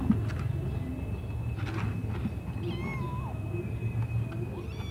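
Young kittens mewing: about three short, thin, high-pitched mews, each falling in pitch, spaced a few seconds apart.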